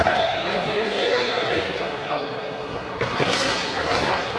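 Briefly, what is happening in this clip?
Chatter of several voices echoing in a large sports hall, with balls bouncing on the hard floor now and then.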